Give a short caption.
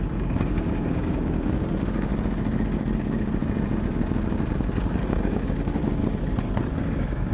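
Motorcycle engines running steadily: a Yamaha RX100's two-stroke single-cylinder engine at low revs, with a group of sport bikes idling around it. The pitch rises and falls briefly a few times as throttles are blipped.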